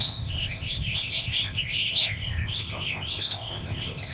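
Many caged red-whiskered bulbuls singing at once, their chirping phrases overlapping without a break, over a steady low rumble.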